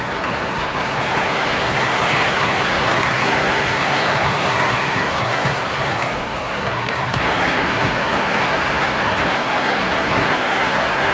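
HO-scale model train running on the track: a steady rushing clatter of metal wheels on rails, dipping briefly a little past halfway, then back up as the C59 steam locomotive model comes along.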